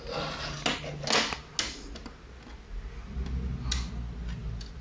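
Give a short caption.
Hands working a small screwdriver and the plastic ring light frame: about half a dozen sharp clicks and light knocks at uneven intervals.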